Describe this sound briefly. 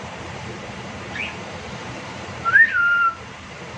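Male cockatiel calling for attention.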